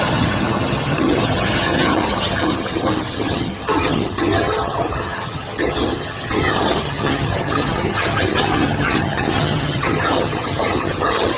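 Long metal ladle stirring and scraping a thick masala paste in a metal kadai, with irregular clinks and knocks of the ladle against the pan over a low sizzle, as the spiced tomato masala is fried down.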